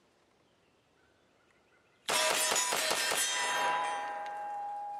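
Henry Homesteader 9mm blowback semi-auto carbine fired rapidly, a quick string of about seven shots in just over a second, starting about two seconds in. The hit steel targets ring on with several clear tones that slowly fade.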